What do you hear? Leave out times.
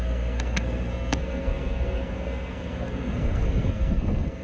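Boom lift engine running steadily, with a steady whine over it and a few sharp clicks.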